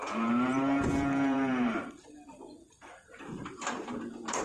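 A large bovine confined in a pickup's cargo cage gives one long moo of about two seconds, its pitch rising slightly and then falling. A couple of sharp knocks follow near the end.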